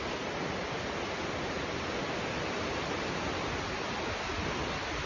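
Steady rushing noise of the river flowing through the canyon below, mixed with wind gusting on the microphone.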